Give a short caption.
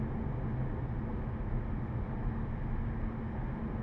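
Steady cabin noise of a 2014 Volkswagen Passat 1.8T under way on a back road: a low engine drone mixed with tyre and road noise.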